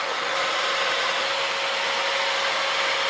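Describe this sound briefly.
Circular saw running and cutting through wooden boards, a loud, steady cutting noise.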